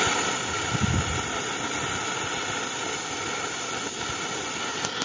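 MSR canister backpacking stove burning on an IsoPro gas canister, its burner giving a steady hiss under a pot. A soft low thump about a second in.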